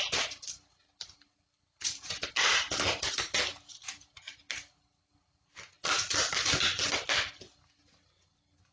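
A deck of tarot oracle cards being shuffled by hand: three runs of rapid flicking clicks, the middle one longest, with short pauses between.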